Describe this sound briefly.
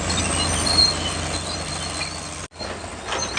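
Heavy diesel earthmoving machinery, an excavator and bulldozer at work, running steadily under load, with a faint high whine that wavers in pitch. The sound breaks off abruptly and resumes several times.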